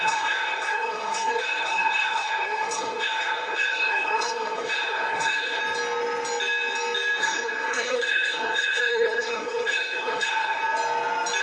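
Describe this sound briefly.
Temple bells ringing continuously during an aarti: a dense clangour of rapid metallic strikes over several sustained ringing tones.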